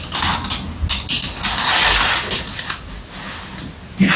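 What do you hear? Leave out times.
Light plastic clicks and clacks of N scale model train cars being handled and set onto the track, their wheels and couplers tapping the rails.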